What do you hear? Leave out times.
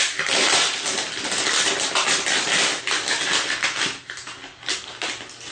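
Plastic blind-bag wrapper crinkling and rustling loudly as it is torn open and handled.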